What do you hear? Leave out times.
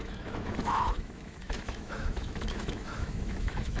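Mountain bike riding fast downhill over rough trail, heard on an action-camera microphone. Wind rushes on the mic under steady tyre noise.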